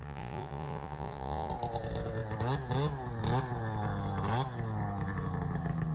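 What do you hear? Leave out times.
Snowmobile engine approaching and growing louder, revving up and down several times.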